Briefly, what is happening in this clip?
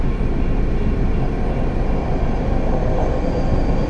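Freight train of Herzog ballast hopper cars rolling past, heard from inside a car: a steady low rumble of wheels on rail.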